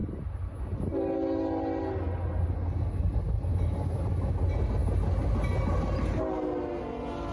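Norfolk Southern freight train's diesel locomotives rumbling heavily as they approach and pass. The lead locomotive's air horn sounds twice: a short blast about a second in, then a longer one near the end as the engines go by, its pitch dropping slightly.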